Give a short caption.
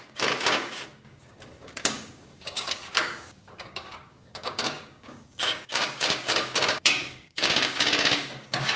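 Metal hand tools and bolts clinking and knocking while bolts are worked through a steel post and table leg, in irregular bursts that include runs of rapid clicking.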